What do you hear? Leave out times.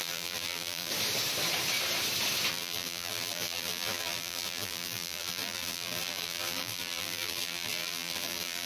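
Heavy rain mixed with hail pelting down onto a concrete yard, a dense steady hiss.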